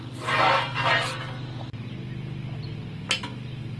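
Steel shop-press frame channel being slid out of its cardboard box, giving two scraping rasps in the first second or so, then a single sharp knock about three seconds in.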